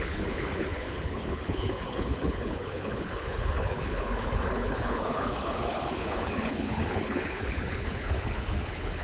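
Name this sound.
tractor engine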